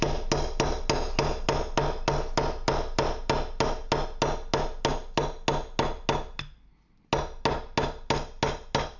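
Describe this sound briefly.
Small hammer tapping a roll pin into the handle housing of an Ingersoll-Rand 2850MAX air impact wrench.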